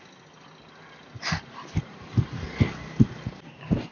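Running footsteps on pavement, starting a little over a second in and keeping a steady pace of about two and a half footfalls a second.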